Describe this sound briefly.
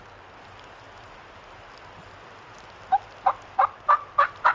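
Turkey calling.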